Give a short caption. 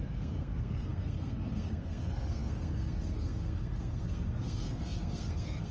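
Steady low rumbling noise on the microphone, like wind or handling noise.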